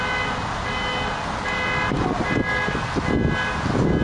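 A pitched beeping tone sounds on and off in a steady repeating pattern, then dies away about two seconds in. Irregular low rumbling and knocks take over, loudest near the end with a sharp click.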